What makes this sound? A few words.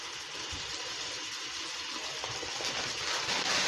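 chip bag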